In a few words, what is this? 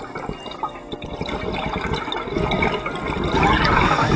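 scuba bubbles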